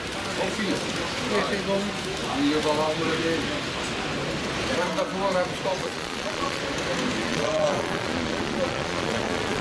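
Indistinct voices of people talking nearby over a steady hiss of background noise, with no single clear mechanical sound standing out.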